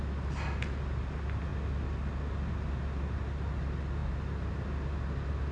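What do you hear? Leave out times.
A steady low hum with occasional faint clicks and small taps as parts of a drone are handled.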